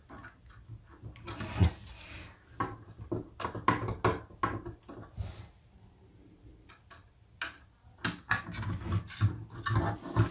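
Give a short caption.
Plastic parts of a VW California camping control unit being handled and fitted together: irregular small clicks, knocks and rustles as the fascia and housing are pushed and seated, with the pieces knocking on a wooden tabletop.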